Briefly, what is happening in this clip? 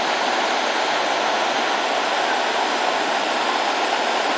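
A stream rushing steadily over rocks, an even hiss of running water.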